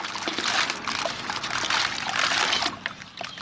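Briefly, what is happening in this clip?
Blocks of dried sand-cement crumbled by hand over a bucket of water: gritty crunching with crumbs and grit trickling and splashing into the water, in irregular bursts with sharp cracks among them.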